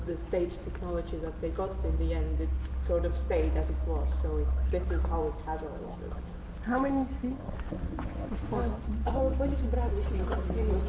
tallinn, inside linnahall, on stage with the architect.
Tallinn, Estonia